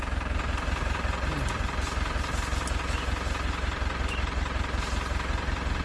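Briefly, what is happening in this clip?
Tractor engine running steadily with a low, even throb.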